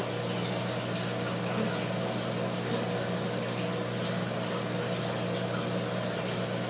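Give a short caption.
Steady electrical hum with an even hiss: the room's constant background noise.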